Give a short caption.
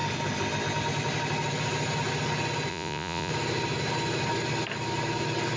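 Homemade table saw driven by a hand angle grinder with a 7-inch blade, running steadily at a constant pitch.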